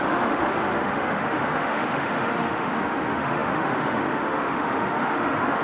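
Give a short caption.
Road traffic passing: a steady rush of vehicle noise that swells and eases a couple of times as traffic goes by.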